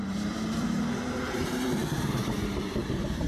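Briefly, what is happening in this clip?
Car engine revving up and dropping off again and again as the car is flung through tight turns on a wet track, for much of it a BMW M4 coupe sliding sideways.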